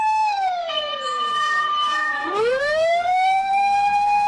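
Fire engine siren wailing: a held tone that starts to sink about half a second in, bottoms out past the middle, then winds back up and holds again.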